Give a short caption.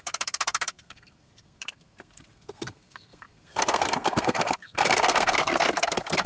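Hand broom sweeping a floor: long runs of fast scratchy strokes, broken by pauses.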